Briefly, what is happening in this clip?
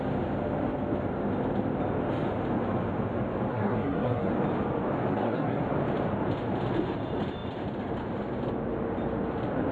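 Caio Mondego LA bodied Volvo B9 Salf articulated bus heard from inside the passenger cabin while driving: steady diesel engine and road rumble with rattling of the body and fittings.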